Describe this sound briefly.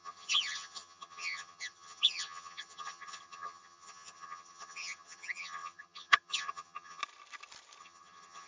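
Origami paper rustling and being creased as it is folded on a tabletop: many short squeaky scrapes and crackles.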